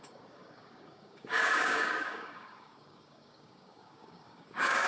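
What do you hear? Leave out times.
Breathing through a rubber GP-5 gas mask and its corrugated hose.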